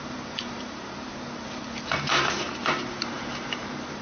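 A few sharp clicks and taps of hard plastic and metal about two to three seconds in, with one lighter click before them, as multimeter test probes are lifted off the calculator's circuit. A faint steady hum runs underneath.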